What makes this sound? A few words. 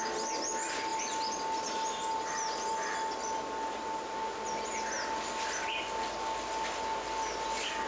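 bird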